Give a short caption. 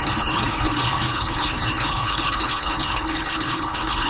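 Vytronix CYL01 bagless cyclonic cylinder vacuum cleaner running steadily while vacuuming carpet: an even motor hum with a rushing hiss of air. It starts abruptly.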